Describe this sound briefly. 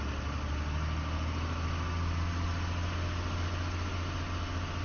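Truck's diesel engine running steadily as the truck moves slowly, heard from inside the cab as a deep, even hum under a steady hiss.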